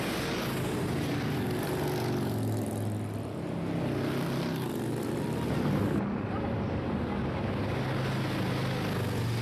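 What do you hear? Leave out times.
Large touring motorcycles riding past one after another at cruising speed, their engines making a steady drone that swells slightly as each bike goes by.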